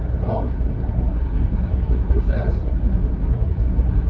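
Diesel locomotive engine idling, a loud steady low rumble heard from inside its cab.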